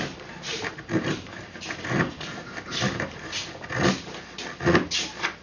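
Serrated table knife sawing through the plastic root of a fan propeller blade: rasping back-and-forth strokes, about two a second, until the blade comes free.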